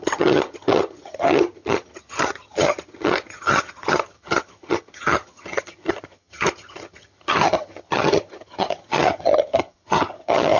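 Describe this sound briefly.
Chunks of matcha-dusted shaved ice being bitten and chewed, a quick, continuous run of crisp crunches broken by a few short pauses.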